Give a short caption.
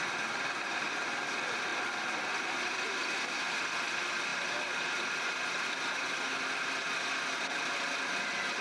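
Amusement park car ride running: a steady drone from its drive machinery, unchanging in pitch and level, with faint voices under it.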